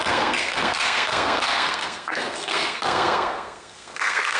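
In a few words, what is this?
stepping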